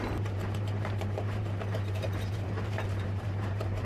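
Wooden spoon creaming butter and caster sugar in a glass bowl: soft irregular clicks and scrapes of the spoon against the glass, several a second, over a steady low hum.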